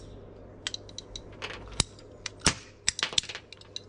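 Scattered sharp clicks and taps of plastic push-fit plumbing fittings, pipe and a plastic pipe cutter being handled and set down on a glass tabletop. The loudest clicks come about two seconds and about two and three-quarter seconds in.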